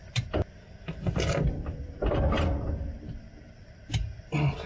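Loppers snipping and crunching through an old cow's overgrown front hoof during hoof trimming, with knocks and rattles from the steel squeeze chute. The sound comes as several short, irregular snaps and knocks.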